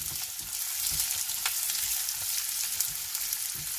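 Sliced onions sizzling in hot oil in a nonstick pan, freshly added and frying to soften, with a steady hiss. A spatula stirs them, scraping and knocking against the pan several times.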